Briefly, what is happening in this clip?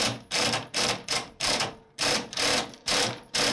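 Cordless impact driver driving screws into a jon boat's aluminum hull.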